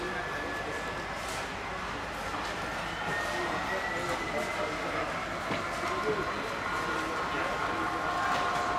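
Model Class 66 diesel locomotive running through a layout with its train of wagons. A thin whine rises slightly around the middle, and several steady tones come in about six and a half seconds in, over a constant murmur of people talking.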